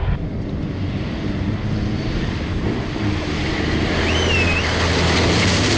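Heavy race trucks' diesel engines running hard on a dirt course, the engine note and rushing noise building as a truck passes close by, with wind buffeting the microphone.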